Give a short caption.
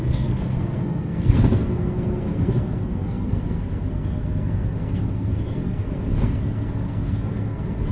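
Mercedes-Benz Citaro articulated bus's diesel engine running steadily.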